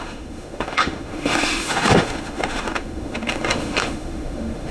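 Hot Wheels cars in plastic blister packs on cardboard cards being handled and pulled from their shipping case: a few light clicks and rustling of plastic and card, with the sharpest knock about two seconds in.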